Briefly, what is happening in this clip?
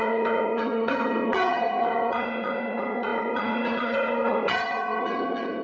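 Five bronze church bells ringing close up inside the bell chamber, their tones overlapping.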